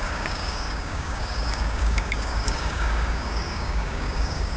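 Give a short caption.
Wind rumbling on the microphone.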